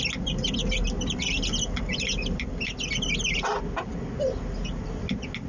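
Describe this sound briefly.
Aseel chicks peeping constantly in a dense, rapid chorus, with a hen clucking low beneath them.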